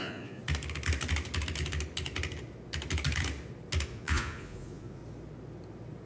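Computer keyboard typing: a quick run of keystrokes for about four seconds, ending with one louder key press.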